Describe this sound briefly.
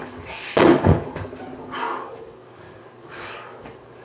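A boxer's sharp hissing exhales with each punch, in single bursts and quick runs of three to five, mixed with thuds from punches and bare feet on a wooden floor.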